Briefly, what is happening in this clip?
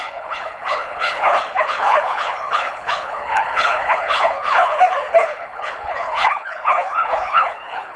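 Hunting dogs yelping and whining without a break, many short high yips crowding over one another.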